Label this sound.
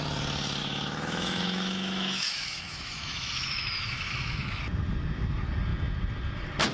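howitzer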